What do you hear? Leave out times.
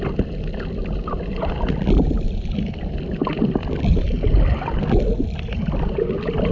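Muffled underwater sound of moving water.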